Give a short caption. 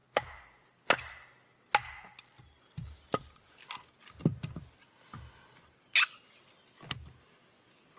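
Splitting firewood by batoning a hatchet: a short log is used as a mallet on the hatchet's back, giving a long series of irregularly spaced sharp wooden knocks and cracks as the wood splits.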